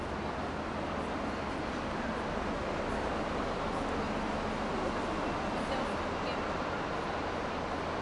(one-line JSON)
{"title": "Porto, São Bento Train Station, main hall - diffusion", "date": "2013-10-02 13:26:00", "description": "moving from the main hall towards the platforms. the place is packed with locals and tourists. all sounds heavily reverberated over high ceilings. diffused tails. going among the trains.", "latitude": "41.15", "longitude": "-8.61", "altitude": "64", "timezone": "Europe/Lisbon"}